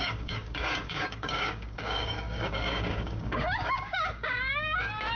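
Metal spatulas scraping and clinking rapidly on a stone-coated griddle as egg fried rice is turned and pushed into shape. For the last two seconds a high person's voice rises and falls over it.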